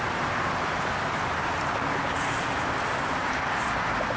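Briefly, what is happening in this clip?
Steady mechanical rumble of engines running at a rail yard.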